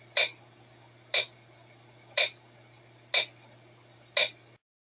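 A clock ticking: five sharp, evenly spaced ticks about a second apart over a faint steady hum.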